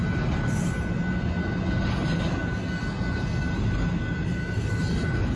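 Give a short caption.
Long Union Pacific intermodal freight train of container cars rolling through a grade crossing: a steady, loud rumble and clatter of wheels on the rails, with a thin steady high-pitched squeal running over it.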